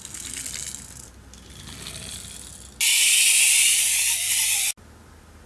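Pull-back toy cars' spring motors ratcheting as they are wound back, in two stretches of clicking clatter. Then a much louder high, even whir as a released car runs, which stops suddenly about four and a half seconds in.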